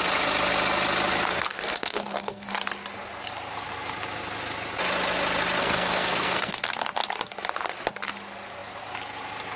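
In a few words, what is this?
toy crushing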